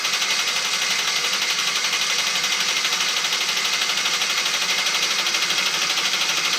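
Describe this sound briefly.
Electric motor and gear train of a Meccano model railway crane running steadily, a mechanical whirr with a high whine.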